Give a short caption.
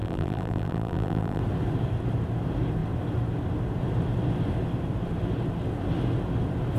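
Steady road and engine noise of a car driving at highway speed, heard from inside the cabin, with a constant low drone.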